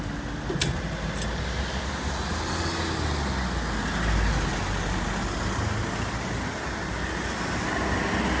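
Road traffic, cars and a van, driving over a railway level crossing after the barriers have lifted: a steady noise of engines and tyres that swells as vehicles pass close. A single sharp click about half a second in.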